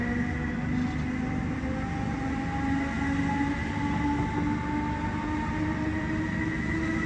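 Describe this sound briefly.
Interior of a Class 317 electric multiple unit on the move: the traction motor whine climbs steadily in pitch as the train gathers speed, over the constant rumble of wheels on rail.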